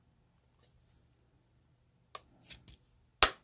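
A handheld heart-shaped hole punch clicks shut through the corner of a gift card, one sharp snap near the end. A few quieter clicks and rustles come before it.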